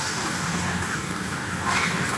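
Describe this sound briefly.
Caterpillar 324E excavator's diesel engine running steadily while its demolition grapple tears into a building's wall, with several cracks and crashes of breaking and falling debris.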